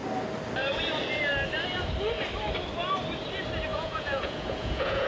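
Handheld VHF marine radio receiving: a thin, band-limited, garbled voice comes through its speaker. About four and a half seconds in, a loud burst of radio static hiss lasts about a second.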